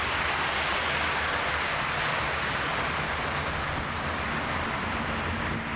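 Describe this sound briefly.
Steady city street traffic noise.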